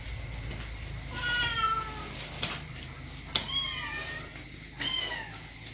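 A cat meowing three times, short falling calls, over a steady low rumble, with a couple of sharp clicks.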